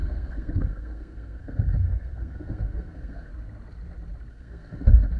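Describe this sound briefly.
Water rushing past the hull of a wa'apa outrigger canoe under sail, with wind on the microphone.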